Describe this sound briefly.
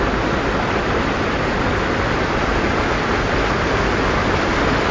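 Water gushing from an outfall into a canal basin, a steady rush of churning white water splashing into the open water.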